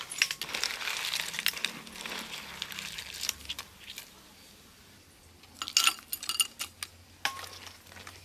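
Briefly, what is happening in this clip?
Cooking sounds at a large steaming soup pot: scattered metallic clinks and knocks of a ladle and pot.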